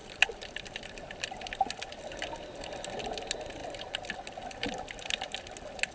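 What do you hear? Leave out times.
Underwater sound as picked up by a camera below the surface: a steady wash of water with a dense, irregular crackle of sharp clicks and a wavering hum underneath.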